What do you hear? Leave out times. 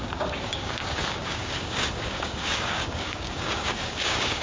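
Cot rods being slid into the fabric straps of a carry bag: soft rustling of fabric with a few light knocks of the rods, over low wind rumble on the microphone.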